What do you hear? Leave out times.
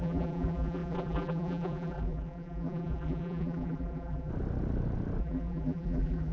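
Paramotor engine and propeller running steadily under wind buffeting the microphone.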